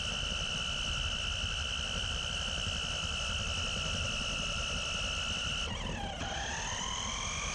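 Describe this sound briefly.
RC buggy driving, heard from a camera mounted on it: its motor and gears give a steady high whine over a low rumble of tyres on pavement and wind.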